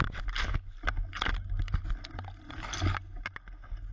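A mountain-bike crash in woodland undergrowth: an irregular run of knocks, scrapes and rustling as the rider and the camera go down through leaves and branches, over a steady low rumble.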